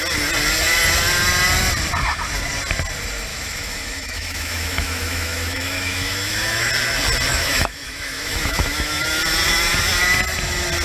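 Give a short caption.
Racing kart engine heard onboard at race pace, its pitch rising and falling as the kart accelerates and slows through the corners.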